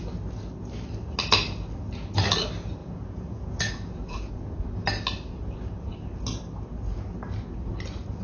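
Cutlery clinking against a plate while eating: about half a dozen scattered clinks, the loudest about one and two seconds in, over a low steady hum.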